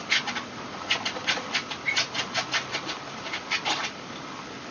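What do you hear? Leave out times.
A flat stick spreading a thick layer of white glue-and-paint base over a stretched canvas.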